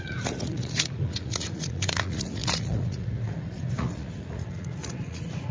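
Lollipop wrapper crinkling and tearing as it is peeled open by hand: a quick run of sharp crackles, densest in the first three seconds, then sparser rustling.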